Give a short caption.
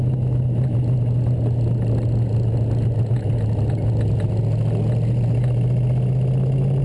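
Ford flathead V8 of a 1952 open-wheel race car running under way, heard on board with wind rushing past.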